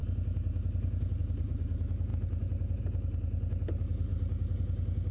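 Can-Am Outlander ATV engine running steadily at low revs, with a fast, even low pulse and no change in speed.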